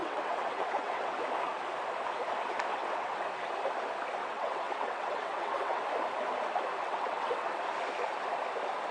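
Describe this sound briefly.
Steady rushing background noise, even and unbroken.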